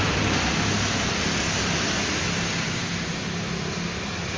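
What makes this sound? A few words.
road traffic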